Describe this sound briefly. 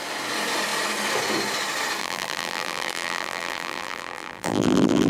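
Power tools working wood: a steady, high-pitched cutting noise.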